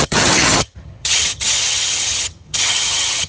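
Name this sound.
spray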